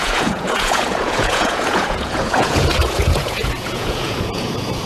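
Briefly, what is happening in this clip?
Wind buffeting the microphone over water washing and splashing, with gusty low rumbles and scattered small splashes.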